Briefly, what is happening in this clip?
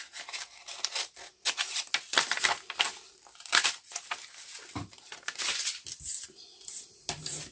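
Scissors cutting small squares out of a sheet of acrylic-painted paper, in a run of short snips and paper rustling as the sheet is turned and handled.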